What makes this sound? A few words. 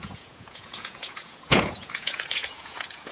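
dog footsteps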